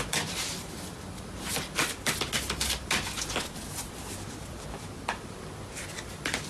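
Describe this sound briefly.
A deck of tarot cards shuffled by hand.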